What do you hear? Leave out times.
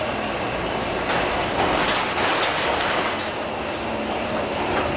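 Cabin sound of an Orion VII Next Generation diesel-electric hybrid city bus under way: steady drive and road noise with a faint high whine that slowly rises and falls as the bus speeds up and slows. Occasional short rattles and knocks from the body and fittings over bumps.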